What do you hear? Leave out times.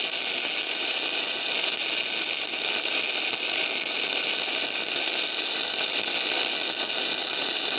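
Gasless MIG welding with Deka self-shielded flux-cored wire: a steady arc crackle on straight polarity (electrode negative), run as a vertical-down weld.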